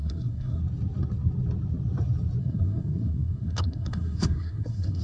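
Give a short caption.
Road noise inside a moving car.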